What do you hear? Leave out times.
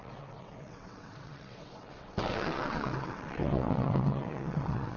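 Thunder rumbling low over steady rain.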